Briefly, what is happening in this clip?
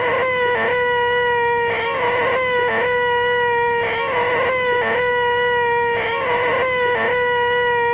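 A man's high, nasal, steady 'eeeeeh' screech: the 'most annoying sound in the world' bit, looped over and over with a brief break at each repeat.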